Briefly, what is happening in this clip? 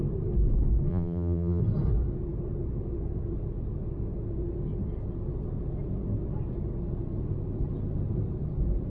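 Road noise inside a moving car's cabin: a steady low rumble of engine and tyres.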